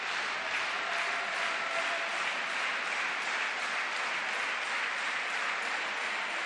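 Spectators applauding steadily after a point in a table-tennis match.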